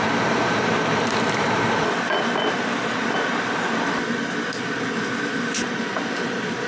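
Steady kitchen hum for about two seconds, then a sharp clink and a few lighter taps as ceramic bowls are set down on a wooden table.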